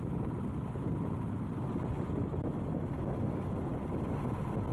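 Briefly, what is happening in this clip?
Riding a motorbike along a city street: the bike's engine and road noise under a steady, rumbling rush of wind on the microphone.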